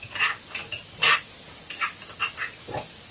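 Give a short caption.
Allen key clicking against the front action screw and the aluminium rifle chassis as the screw is tightened.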